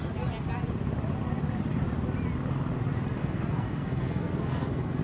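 A steady low rumble, with people's voices talking indistinctly over it.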